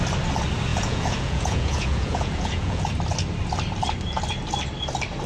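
Golden retriever lapping water from a stainless steel bowl, in a steady rhythm of about three laps a second.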